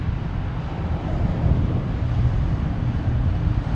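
Steady low rumble of wind buffeting the microphone, with a faint engine drone underneath.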